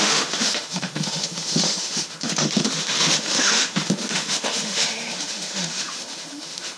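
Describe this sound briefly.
Cardboard shipping carton being opened by hand: packing tape torn from the seam and flaps scraped and pulled open, in irregular rustles, scrapes and knocks.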